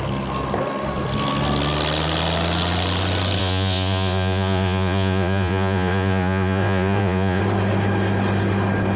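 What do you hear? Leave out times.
Green John Deere farm tractor's engine towing a loaded passenger wagon.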